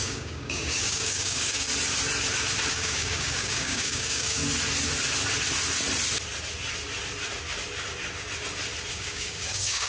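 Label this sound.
bidet sprayer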